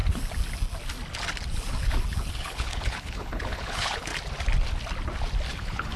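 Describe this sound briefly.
Steady wind rumble on the microphone over water sloshing around a small outrigger fishing boat, with a few short knocks from handling the rod and line.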